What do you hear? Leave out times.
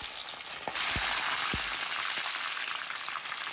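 Fish pieces deep-frying in very hot oil in a wok.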